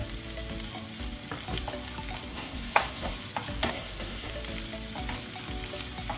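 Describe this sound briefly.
Chopped onions and minced garlic sizzling in hot oil in a nonstick frying pan.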